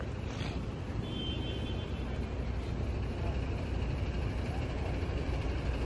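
Busy street traffic: a steady low rumble of passing vehicles, including buses. A brief high tone sounds about a second in.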